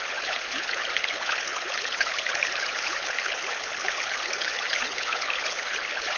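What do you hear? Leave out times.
Aquarium bubble sounds: a steady, dense bubbling of many small bubbles.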